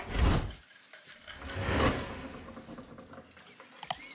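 Plastic gas cans being handled: a heavy thump about half a second in, a rustling scrape that swells and fades around two seconds, and a sharp click near the end.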